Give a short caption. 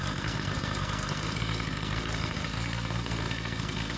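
Large-scale RC truck's two-stroke gas engine.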